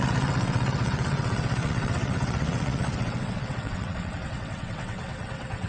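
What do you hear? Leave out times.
Rusich T-12 mini tractor's single-cylinder diesel engine running as it pushes snow with a front blade.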